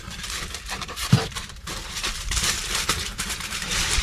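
Sheet of aluminum foil crinkling as it is handled and opened out, with one dull thump about a second in.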